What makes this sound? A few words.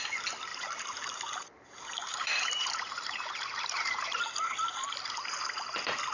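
pouring tea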